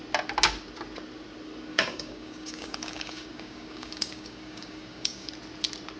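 Kitchen handling noises: scattered clicks, knocks and squishy rustles as a bagged batch of mashed potatoes is handled and put into the machine, over a steady low hum. The loudest knocks come about half a second in and again a second or so later.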